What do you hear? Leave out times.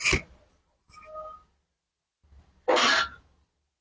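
A person coughing.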